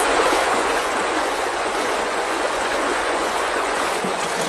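Rushing floodwater: a wave surges over a ledge, then the water runs on in a steady rush.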